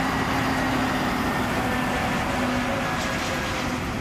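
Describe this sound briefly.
Jet airliner engines.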